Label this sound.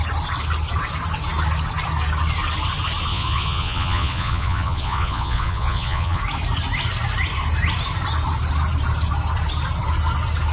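insects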